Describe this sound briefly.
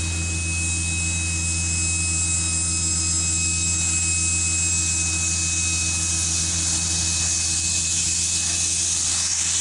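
Bitumen distributor's engine and pump running steadily, with the hiss of a hand spray lance spraying MC30 prime coat onto the road base.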